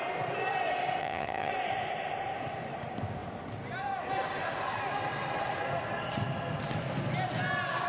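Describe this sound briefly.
Futsal being played in a large indoor sports hall: the ball kicked and bouncing on the wooden court, with players' shouts and calls throughout.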